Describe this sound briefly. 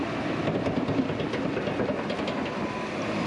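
Case crawler dozer's diesel engine running under load, its steel tracks clattering as it pushes a pile of dirt and rock with its blade.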